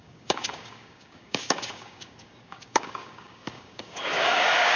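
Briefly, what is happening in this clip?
Tennis ball struck by rackets in a baseline rally.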